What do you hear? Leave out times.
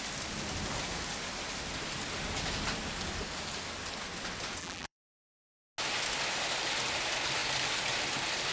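Storm downpour of heavy rain mixed with hail: a dense, loud hiss full of small hits on surfaces.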